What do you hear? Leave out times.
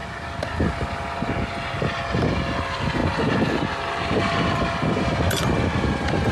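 Wind buffeting the microphone: a steady low rumble that keeps swelling and dipping.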